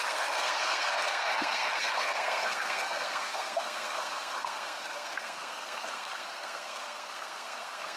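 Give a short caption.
Small stream pouring over a low stone weir into a pool.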